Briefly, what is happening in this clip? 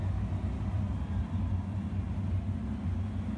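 Many 410 sprint car engines running together in a steady low rumble.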